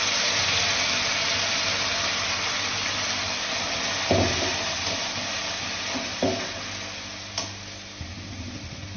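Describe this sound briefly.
Wet ground masala paste of onion, tomato, green chilli, garlic and coriander hitting hot oil in a kadai.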